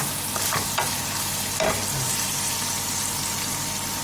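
Sliced onions and whole spices frying in oil in a metal pan, a steady sizzle, the onions softened after about ten minutes. A wooden spoon stirring them knocks against the pan four times, the loudest about one and a half seconds in.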